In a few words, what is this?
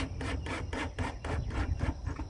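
cordless drill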